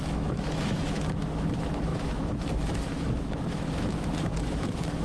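Hurricane rain and wind on a moving car, heard from inside the cabin, over a steady low drone of engine and tyres on the wet road.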